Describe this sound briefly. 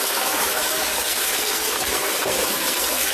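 Pot of potato and minced beef curry boiling, a steady bubbling hiss.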